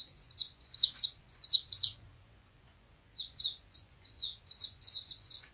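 Domestic chicks peeping: quick, high chirps in two runs, with a pause of about a second between them.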